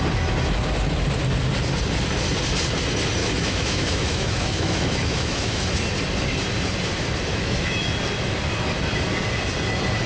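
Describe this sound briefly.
Freight cars of a BNSF intermodal train, loaded with highway trailers, rolling past on steel rails: steady rolling noise with the clickety-clack of wheels over rail joints.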